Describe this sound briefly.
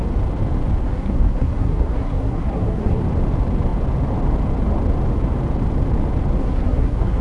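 Wind buffeting the small built-in microphone of a Syma X5HC quadcopter's camera as the drone lies still on the ground, a steady low rumble.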